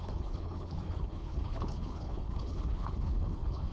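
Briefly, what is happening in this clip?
Wind rumbling on the microphone and small waves slapping against a fishing boat's hull, with a few light clicks and knocks scattered through.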